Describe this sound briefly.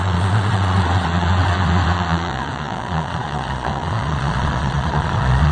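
Diesel engine of a wheel loader running steadily, with a low hum.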